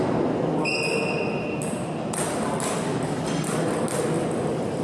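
Table tennis balls clicking sharply against bats and tables, about five scattered hits, echoing in a large sports hall. One hit about a second in leaves a ringing tone for about a second. A steady murmur of hall noise runs underneath.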